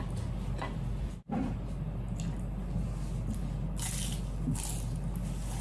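Close-up eating sounds: biting into and chewing a fried chicken spring roll, with a few crisp crunches, the loudest about three and a half and four and a half seconds in, over a steady low hum.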